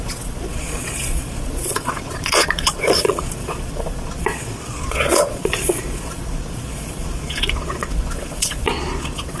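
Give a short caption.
A person biting and chewing soft melon slices close to the microphone: faint chewing with irregular short clicks and mouth smacks scattered throughout.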